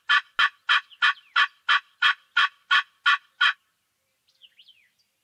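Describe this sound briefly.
Hen turkey calling.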